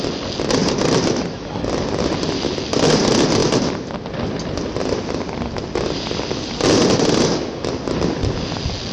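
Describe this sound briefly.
Aerial fireworks display.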